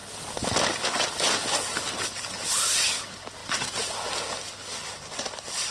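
Wet landing-net mesh and unhooking mat rustling and sloshing as hands handle a carp in the net, with irregular sharp clicks and a louder burst of rustling about three seconds in.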